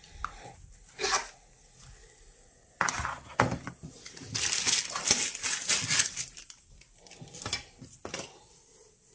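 Hands clearing small items off a desk: scattered knocks and clatter of hard objects, with a dense stretch of plastic zip-lock bag crinkling through the middle.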